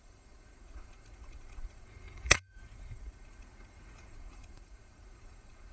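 Dual-sport motorcycle riding a rough dirt road: a steady low rumble of engine and wind buffeting on the microphone, with one sharp knock about two seconds in.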